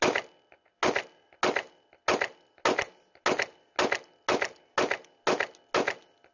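Eleven 9mm pistol shots from a Polymer80 Glock 26 build (Rock Slide USA slide), fired at a steady pace about half a second apart, followed by a single faint click near the end. The slide does not lock back after the last round, a fault the shooter lays to the cheap extended magazine.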